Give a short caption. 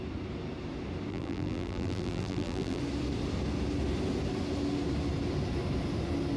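A train rumbling past.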